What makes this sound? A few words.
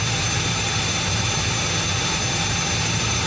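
stick vacuum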